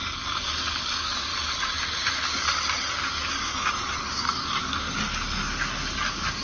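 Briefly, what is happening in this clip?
Battery-powered Plarail toy train running on plastic track: a steady high whirr from its small motor and gears, with scattered light clicks from the wheels on the track.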